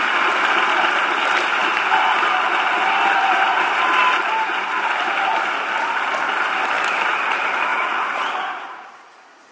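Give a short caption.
Audience applauding steadily, with some voices mixed in.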